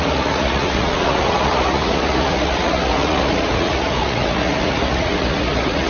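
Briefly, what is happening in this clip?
Steady, even mechanical noise of powder-packing machinery running, a low hum under a rushing hiss with no distinct beat.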